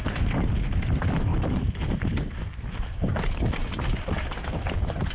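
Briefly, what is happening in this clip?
Mountain bike descending a rough dirt trail at speed: wind rumbling on the microphone.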